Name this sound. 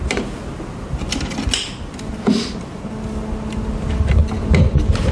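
wire connector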